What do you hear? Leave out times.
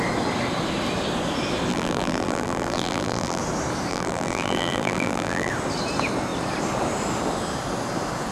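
Outdoor hilltop ambience.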